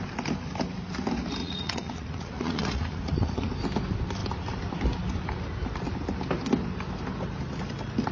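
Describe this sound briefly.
Busy street-stall noise: many irregular knocks and clatters over a steady street background, from the vendor working a rotating frozen metal drum with a ladle.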